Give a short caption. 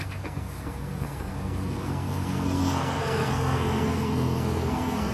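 Road traffic: a steady low engine hum.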